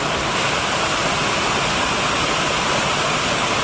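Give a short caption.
Small brook waterfall: water pouring over rock cascades into a shallow pool, a steady, even rushing.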